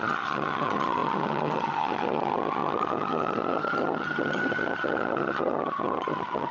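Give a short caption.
Fire truck siren in a slow wail.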